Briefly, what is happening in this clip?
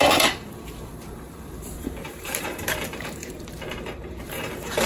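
Boiled chickpeas being stirred through tamarind sauce in a large metal pot with a silicone spatula: wet stirring with a few knocks of the spatula against the pot.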